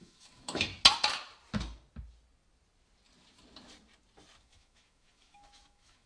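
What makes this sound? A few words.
aerosol spray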